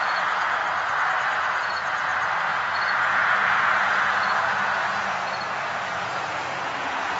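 Steady outdoor background hiss, with faint short high chirps now and then.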